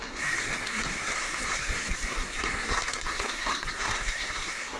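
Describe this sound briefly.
Mountain bike being ridden over a rough dirt track: frame and parts rattle with frequent clicks and knocks, over tyre noise and wind rumbling on the microphone.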